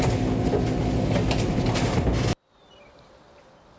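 Steady low rumble and hum of a boat under way, heard inside the wheelhouse, with irregular rattling clicks. It cuts off abruptly about two and a half seconds in, leaving a much quieter background.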